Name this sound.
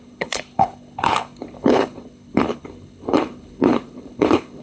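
chewing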